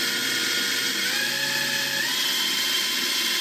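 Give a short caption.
Makita 18V brushless cordless impact driver running free with a long bit and no load, its motor whine rising in pitch in several steps.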